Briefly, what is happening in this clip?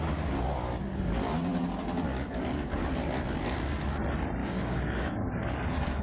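Racing quad bike engines revving hard and passing, their pitch rising and falling with the throttle as the riders take the jumps.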